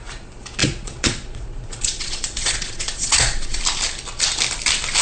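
Foil wrapper of a 2014 Panini Certified football card pack crinkling and tearing as it is ripped open by hand. A few light clicks come first; the crackling starts about two seconds in and is loudest a little past the middle.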